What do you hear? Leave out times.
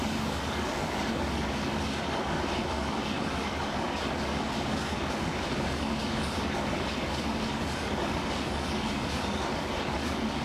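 Electric-hauled express passenger train (WAP-7 locomotive and coaches) approaching and passing at speed.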